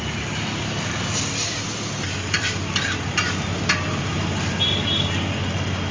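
Food sizzling on a hot flat iron tawa over a steady low rumble, with a few sharp clicks of a metal spatula against the griddle around the middle.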